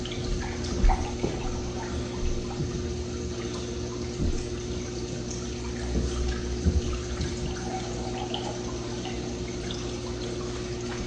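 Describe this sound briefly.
Saltwater aquarium running: water trickling and air bubbles rising in the tank over a steady low pump hum, with scattered small drips and splashes.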